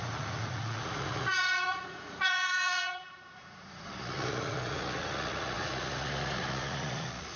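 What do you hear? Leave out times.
Semi-truck diesel engines running as the rigs pull away, the engine note rising and falling through the gears.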